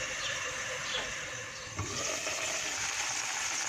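Asparagus sizzling gently in olive oil and a splash of water in a covered aluminium frying pan, softening in the steam. A light knock about halfway through, as the lid is lifted, after which the sizzle is a little louder.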